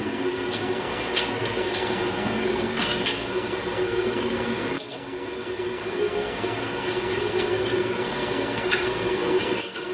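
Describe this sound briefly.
Wrench clicking as the bolts clamping a bronze L-jib to a forging press's steel slide plate are tightened, with many short sharp clicks over a steady hum that drops out briefly a few times.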